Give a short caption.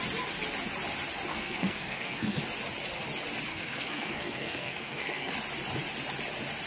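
Water pouring steadily into a shallow tiled fish tank, an even gushing hiss.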